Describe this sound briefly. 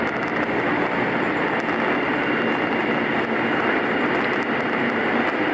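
Steady running noise inside the Setsugekka, an ET122-based diesel railcar, passing through a tunnel. The wheels run on the rail and the diesel engine drones, with a steady high ring over the rumble.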